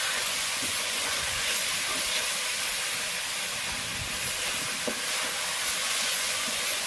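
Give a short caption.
Grated coconut sizzling in melted sugar in a metal kadai as it is stirred with a metal spoon: a steady hiss with scattered clicks and scrapes of the spoon against the pan.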